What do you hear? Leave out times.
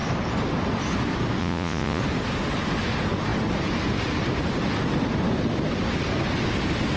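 Steady, loud rushing of wind buffeting the microphone, mixed with the wash of surf.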